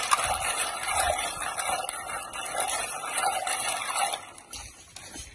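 Hands swishing and rubbing freshwater snails in water in a metal pot, washing them; the splashing goes on steadily and stops about four seconds in.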